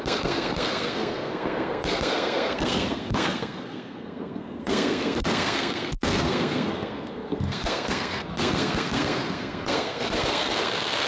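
Consumer fireworks going off in quick succession: many sharp bangs and pops at irregular intervals over a continuous noisy hiss, with a brief gap in the sound a little past halfway.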